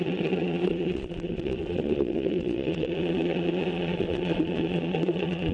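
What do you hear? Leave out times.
Hose-fed rotary polishing tool running steadily against a ship's propeller blade, heard underwater: a constant machine hum with scraping and crackling from the disc on the metal.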